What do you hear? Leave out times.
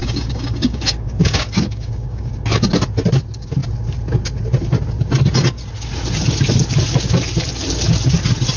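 Clear plastic refrigerator drawers and shelves being washed in a stainless steel sink: water running from the faucet at times, sponge scrubbing, and frequent short knocks and clatters of the plastic parts against the sink.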